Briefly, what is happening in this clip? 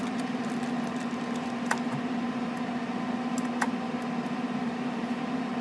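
A steady machine hum with scattered light clicks and plastic crinkles from polypropylene grow bags being handled and pressed in a hand-press impulse sealer.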